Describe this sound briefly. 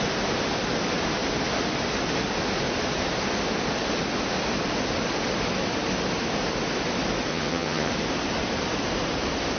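Steady rushing of the river Vis pouring over a weir cascade and through rapids.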